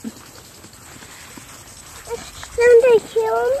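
A high-pitched voice calls out in the second half, after about two seconds of quiet.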